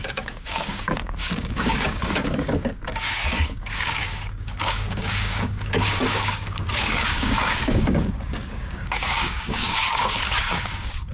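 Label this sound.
shovel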